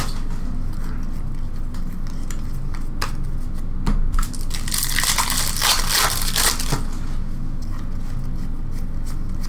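A hockey card pack's foil wrapper being torn open and crinkled by hand, in a few short rustling bursts with the longest stretch of tearing and crinkling a little past the middle.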